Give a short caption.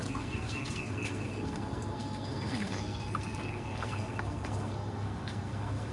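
Small waves lapping and trickling at a lake's edge.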